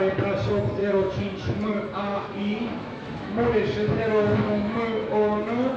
Inside the small airport Târgu Mureș at the check in. The sounds of a crowded hall filled with people standing in a queue and waiting to check in their luggage. In the end an amplified anouncement.
International city scapes - topographic field recordings and social ambiences